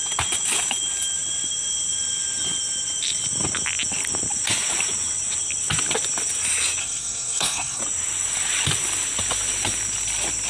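Insects chirring steadily at a high pitch, with a series of sharp knocks as oil palm fruit bunches are spiked with a hand tool and dropped onto a motorbike's wooden carrier, the loudest about four and a half and seven and a half seconds in.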